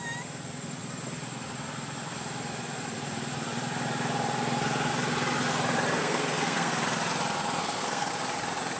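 A vehicle engine running steadily, growing louder to a peak about six seconds in and then fading, as it passes.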